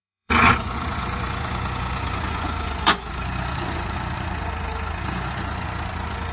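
Tractor diesel engine running steadily at a low, even idle, cutting in about half a second in. A single sharp click sounds about three seconds in.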